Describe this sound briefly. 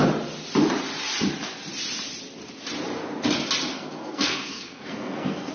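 Office desk drawers and a pull-out keyboard tray being slid open and pushed shut again and again, with sliding noises from the runners and sharp knocks as they close.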